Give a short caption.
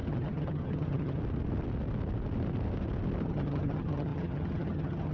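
Heavy wind buffeting on the microphone of an onboard camera in the open cockpit of a KTM X-Bow at track speed, over the sound of the car running hard. Loud and steady.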